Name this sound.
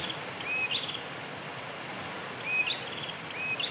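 bird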